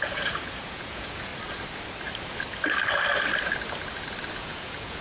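Spinning rod and reel being handled: a brief faint click just after the start, then a burst of rapid clicking and rattling about three seconds in lasting under a second.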